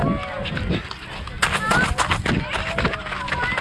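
Quick footfalls of a person running downhill, starting about one and a half seconds in, with wind rumbling on the handheld camera's microphone and short bits of voice.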